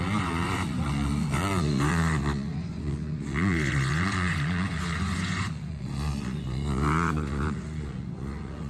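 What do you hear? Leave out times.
Pit bike engines revving up and down over and over as the bikes race over the jumps of a dirt motocross track.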